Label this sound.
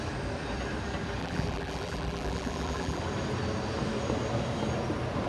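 freight train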